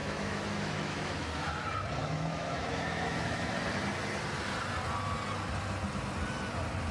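Big-block engines of lifted mud trucks running hard at high revs under heavy load, pulling against each other in a truck tug of war; the pitch shifts as they work.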